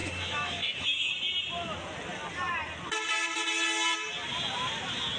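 A vehicle horn sounds once, a steady blare lasting about a second, a little past the middle, over the chatter of a busy street market.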